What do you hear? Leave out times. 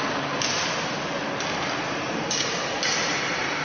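Players' sticks and rubber boots tapping and scraping on the ice in a boot-hockey game: irregular clacks and scuffs over a steady hiss, echoing in a large rink.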